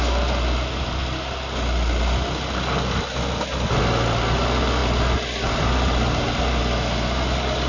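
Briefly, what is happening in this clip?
Heavy diesel engine of earthmoving machinery running continuously, its level rising and falling as the load changes.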